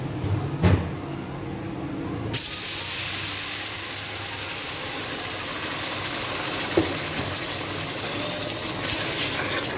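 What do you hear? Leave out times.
Electric blender grinding tomatoes, onions, garlic, ginger and yogurt into a paste.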